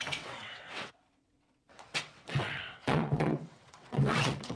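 A man breathing hard and grunting in pain, in heavy gasps about a second long with a short silent pause between the first and the rest, mixed with a few knocks as an axe is taken down and handled.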